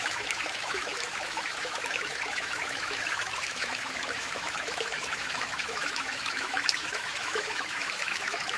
Inkūnai, Lithuania, two streamlets
Two streamlets becoming one
Anykščių rajono savivaldybė, Utenos apskritis, Lietuva, 12 August 2022